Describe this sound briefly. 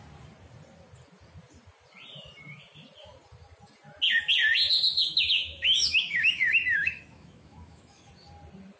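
Orange-headed thrush singing.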